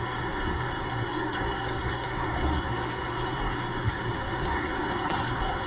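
Steady hiss of corndogs frying in a shallow pan of oil, with a sharp metallic click about four and a half seconds in as tongs knock against the pan. A bird's faint falling chirp repeats about every two seconds.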